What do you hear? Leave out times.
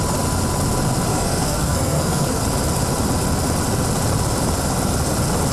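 A steady, even noise, strongest in the low range, with a faint steady tone above it and no distinct events.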